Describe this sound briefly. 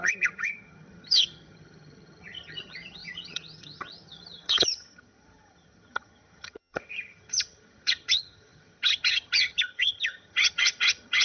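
Lesser green leafbird (cucak ijo mini) singing.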